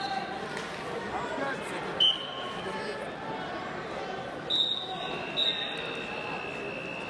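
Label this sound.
whistle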